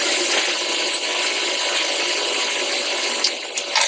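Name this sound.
wire handling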